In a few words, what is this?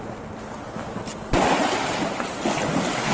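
waves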